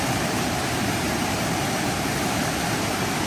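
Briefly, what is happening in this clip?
Steady rush of a mountain stream cascading over boulders in small waterfalls.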